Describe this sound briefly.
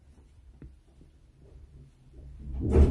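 Handling noise.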